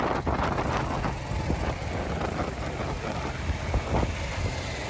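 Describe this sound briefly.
Vehicle in motion, its engine and road rumble steady underneath, with wind buffeting the phone's microphone in irregular gusts.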